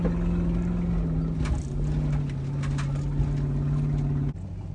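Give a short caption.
Toyota Land Cruiser 100's V8 engine pulling steadily uphill on a dirt track, heard from inside the cab.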